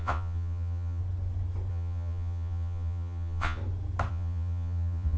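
Computer mouse button clicked twice in quick pairs: one pair at the start and another about three and a half seconds in, over a steady low hum.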